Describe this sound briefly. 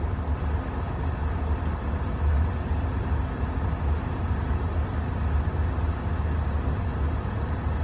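Hino Profia heavy truck's diesel engine idling steadily, heard inside the cab while the truck is stopped.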